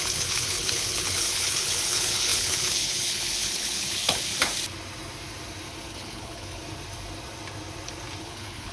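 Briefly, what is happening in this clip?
Beef frying in a hot pan.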